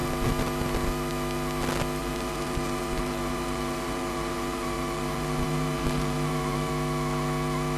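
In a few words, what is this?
electrical hum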